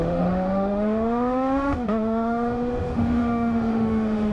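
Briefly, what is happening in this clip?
Honda CB650R's inline-four engine pulling away under acceleration.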